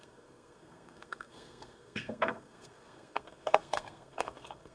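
Scattered light clicks and small rattles of hands working the brushless motor and its wires into place in a plastic RC truck chassis, starting about a second in, with a brief louder clatter a little after two seconds.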